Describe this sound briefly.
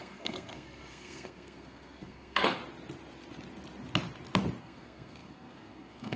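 Opening a taped cardboard carton: scattered taps and scrapes of hands on the cardboard, with a few louder sharp rasps as the packing-tape seam is slit open.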